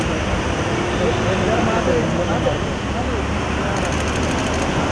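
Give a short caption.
Busy street ambience: steady traffic noise with indistinct voices talking in the background, and a few short runs of rapid faint high clicking.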